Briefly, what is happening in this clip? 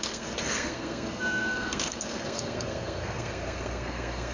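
Interior of a Mercedes-Benz Citaro O530 city bus.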